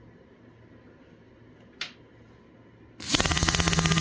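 A single click about two seconds in, then, a second later, a 300 litre-per-hour high-pressure electric fuel pump kicks on running dry: a sudden loud, rapid buzzing rattle over a steady low hum.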